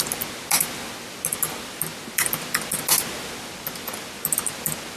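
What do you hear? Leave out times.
Computer keyboard typing: faint, irregular key clicks.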